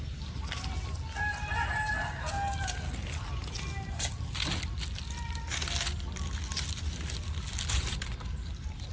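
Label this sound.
rooster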